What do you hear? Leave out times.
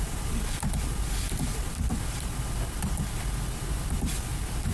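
Computer keyboard typing: scattered single keystrokes in small, irregular groups.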